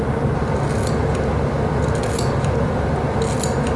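Professional hair scissors snipping into a lock of hair held straight up: a few faint snips, coming in small clusters about a second apart.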